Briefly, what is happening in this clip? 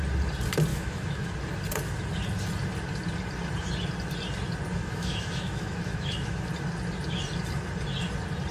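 Steady low hum.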